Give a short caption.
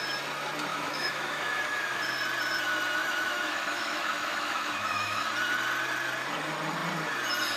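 Small electric motor of a Kenner Betty Crocker toy juicer-blender spinning its plastic reamer, its hum sagging in pitch and recovering again and again as an orange half is pressed down on it. Over it come wavering squeaks from the pressing, which the owner calls squeaky sounds.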